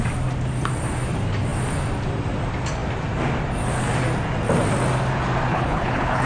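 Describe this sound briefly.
Street traffic, with a motor vehicle's engine running at a steady low hum and people talking.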